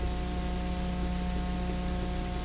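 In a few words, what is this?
hum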